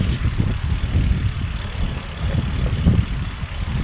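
Wind buffeting the microphone during a bicycle ride: an uneven, gusting low rumble.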